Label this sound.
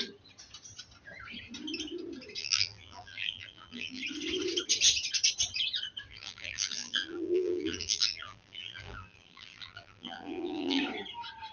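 budgie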